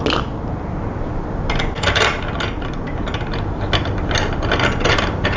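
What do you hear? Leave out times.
Pick and tension wrench working a cheap wafer cam lock.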